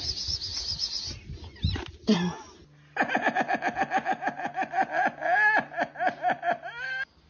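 A person laughing in quick, rhythmic bursts for about four seconds, stopping abruptly. It follows a shorter high-pitched fluttering sound at the start.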